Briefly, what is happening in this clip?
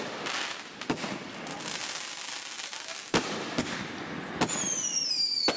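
Aerial fireworks going off.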